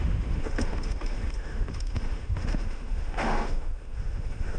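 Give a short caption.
Wind rushing over a handlebar-mounted action camera's microphone as a mountain bike rolls fast down a dirt trail. It comes with a constant tyre rumble and many sharp knocks and rattles from the bike as it hits bumps.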